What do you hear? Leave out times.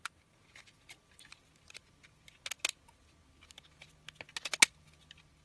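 Small plastic clicks and rattles as a radio transmitter's plastic shell and circuit board are handled and pulled apart.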